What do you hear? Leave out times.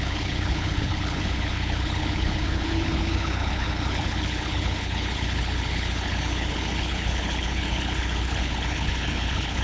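Diesel engine of an Indo Power pick-and-carry crane running steadily while the crane holds a suspended load.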